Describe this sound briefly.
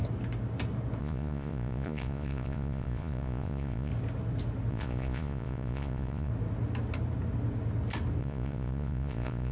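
Scattered plastic clicks and light rattles as a 2011 Ford F-150 inner door trim panel is handled and the cables and connectors behind it are worked loose.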